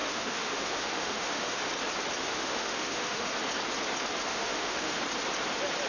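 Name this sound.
hiss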